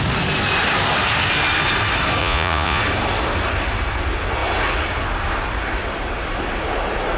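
Four-engine Airbus A340's jet engines at takeoff thrust during the takeoff roll: steady, loud jet noise that slowly fades in the second half as the aircraft moves away down the runway.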